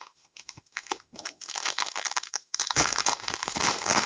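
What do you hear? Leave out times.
Foil wrapper of an Upper Deck hockey card pack crinkling and tearing as it is ripped open by hand.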